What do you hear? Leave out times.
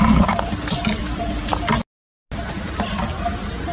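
Scattered crackles and clicks of dry leaves and gravel under walking long-tailed macaques, with a few short, high, rising chirps from small birds.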